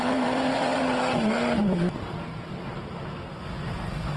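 Lifted Jeep Wrangler's engine revving hard while it sits stuck in deep mud on tractor-tread tires. About two seconds in the sound cuts off sharply, and a quieter engine running at lower revs follows.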